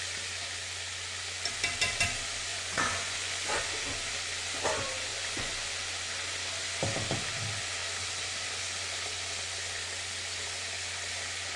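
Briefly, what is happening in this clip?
Starch-coated crab pieces deep-frying in hot oil, with a steady sizzle from the moisture trapped in the crab shell. A cluster of sharp metal clinks.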